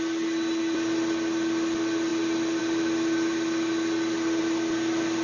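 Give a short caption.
An electric motor running at a constant speed: a steady high hum over an airy rush.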